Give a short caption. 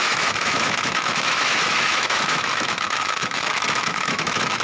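Massed fireworks and firecrackers going off.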